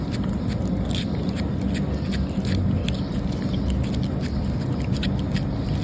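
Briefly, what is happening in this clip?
A cat licking a creamy cat treat from a squeeze tube: a run of small, irregular wet tongue clicks and smacks over steady low background noise.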